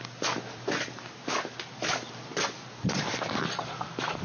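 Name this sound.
footsteps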